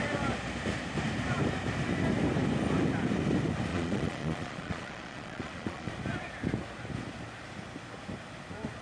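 Fireboat's engines running and its wake churning as it pulls away. The rumble is loudest about two and a half seconds in, then fades as the boat draws off, with wind on the microphone.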